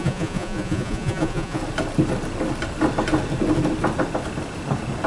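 Hand screwdriver turning screws into a plastic antenna housing: small, scattered clicks and light scraping as the screws are tightened.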